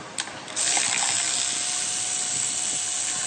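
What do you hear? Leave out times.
Scattered metallic tool clicks.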